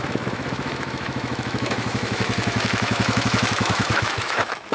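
Royal Enfield Himalayan's single-cylinder engine thumping as the motorcycle rides up the gravel road and passes close by, getting louder until about four seconds in and then dropping away.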